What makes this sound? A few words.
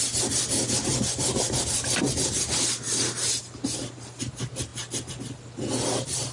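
hands rubbing paper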